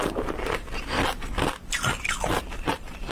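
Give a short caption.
Hard ice being bitten and chewed, close to a clip-on microphone: a dense, irregular run of sharp crunches and cracks as the ice domes break apart between the teeth.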